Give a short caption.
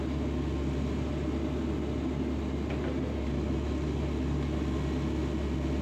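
Komatsu PW118MR-8 wheeled excavator's diesel engine running steadily while the boom and arm are worked.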